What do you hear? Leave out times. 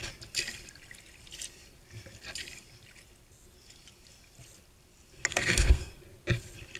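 Sea kayak paddling: water trickling and splashing off the paddle blades with each stroke, at an irregular pace. A few strokes are louder.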